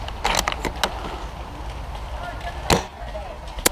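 Airsoft guns firing: sharp single cracks, the loudest about three seconds in and again just before the end, with a quick run of softer ones in the first second. Faint voices sound behind them.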